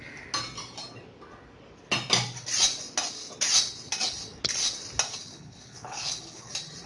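Steel spatula stirring and scraping chana dal as it is dry-roasted in a black kadai, the dal rattling against the pan. The strokes come about twice a second, starting about one and a half seconds in after a few faint clicks.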